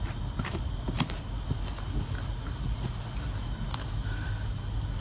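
Gloved fingers faintly scraping and digging in loose soil and straw, with a few sharp little clicks as clods and bits are moved.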